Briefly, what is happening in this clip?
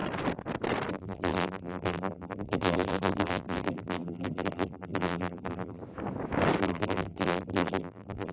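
Wind buffeting the microphone in strong, uneven gusts over a burning wildfire, with dense crackling throughout.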